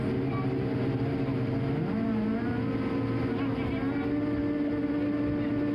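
Airbus A220-300 cabin noise while taxiing: the Pratt & Whitney PW1500G geared turbofans run with a steady hum. About one and a half seconds in, a low engine tone rises in pitch and then holds higher.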